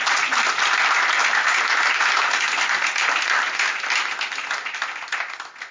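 Small audience applauding, many hands clapping densely, then thinning out and fading away near the end.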